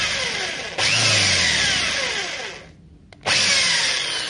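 Electric hand drill with a 6 mm bit drilling out a die-cast toy car's metal rivet, run in short pulls of the trigger. It is triggered again about a second in, winds down and stops shortly before three seconds, then starts again and winds down near the end.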